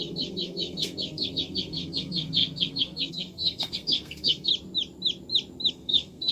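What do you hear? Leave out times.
Quail chick giving distress peeps while caught in a tokay gecko's jaws.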